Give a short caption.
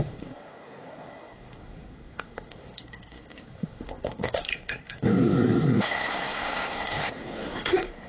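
Kitchen sounds of a giant hamburg steak being unmolded and cut: scattered clinks, taps and knocks of a steel bowl, utensils and a plate.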